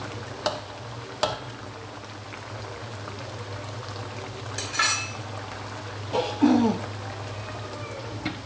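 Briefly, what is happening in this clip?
Taro simmering and sizzling in a watery sauce in an aluminium wok, with a steady low hum underneath.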